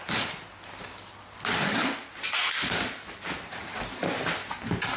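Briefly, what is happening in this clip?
A cardboard parcel being handled and unpacked: irregular knocks and thumps of the box on the floor, cardboard flaps scraping and rustling.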